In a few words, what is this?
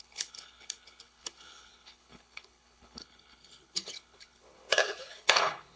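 scissors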